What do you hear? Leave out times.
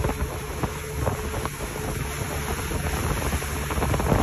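Wind buffeting the microphone on a fast-moving motorboat, over the steady rumble of its engine and the rush of water from the wake.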